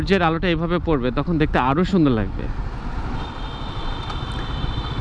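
Yamaha R15 V3 motorcycle running along at road speed, its single-cylinder engine mixed with heavy wind rumble on the rider's microphone; the rumble stands alone in the second half.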